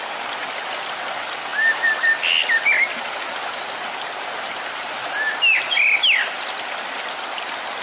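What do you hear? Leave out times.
Steady running-water ambience with scattered short bird chirps.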